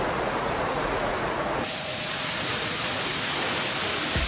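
Floodwater pouring into a subway station: a steady, heavy rush of falling and cascading water. About one and a half seconds in it changes to water gushing from the ceiling onto a train at the platform.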